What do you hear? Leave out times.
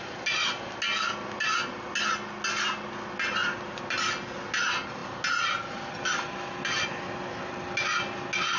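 A slotted spoon scraping rhythmically across a steel disco cooker, stirring raw green coffee beans that are being roasted.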